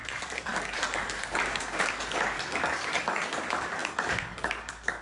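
Audience applauding, dying away after about five seconds.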